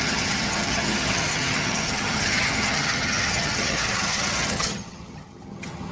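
Motorized target carrier of an indoor range lane running steadily with a low hum, bringing the paper target back along its track. It cuts off with a click about five seconds in and starts again a second later.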